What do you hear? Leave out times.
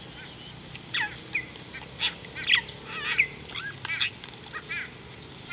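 Birds calling at a waterside: a long series of short, sharp, honking calls in two spells.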